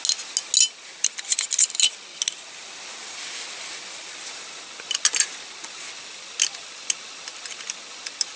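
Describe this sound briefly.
Small sharp clicks and taps of a toy truck's plastic cab parts and diecast metal chassis being handled and fitted together, coming in scattered clusters with quiet gaps between.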